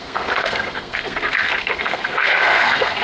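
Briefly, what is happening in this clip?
Sea water sloshing and splashing against the side of a small boat in irregular washes, with a few sharp clicks between them.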